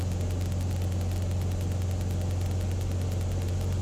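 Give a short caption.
Cessna light airplane's piston engine and propeller droning steadily inside the cockpit, with a strong low hum. The engine is still at climb power, before being throttled back to about 2600 RPM for cruise.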